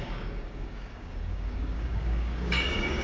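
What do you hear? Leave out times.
Road traffic going by: motor vehicles pass one after another with a low engine rumble and swells of tyre noise.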